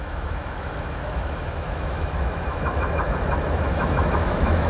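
Class 186 (Traxx) electric locomotive hauling a freight train approaching at speed: a rumble that grows steadily louder, with wheel clicks over the rails joining in the second half.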